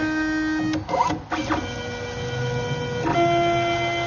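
Stepper motors of a home-built pen plotter driving its belt gantry: a whine that holds one pitch, then jumps to another, several times as the carriage moves from one straight run to the next, with a short sweeping glide and a brief dip just after a second in.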